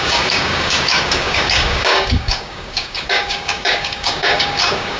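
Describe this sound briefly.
Hydraulic shop press pushing a motor's rotor shaft out of its heated pulley: irregular sharp metallic clicks and ticks.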